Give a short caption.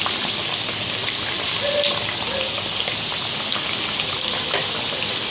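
Cornflake-coated chicken pieces deep-frying in hot oil in a kadhai: a steady sizzle with scattered sharp crackles and pops.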